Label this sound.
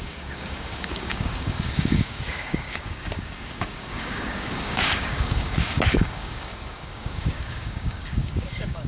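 boxing gloves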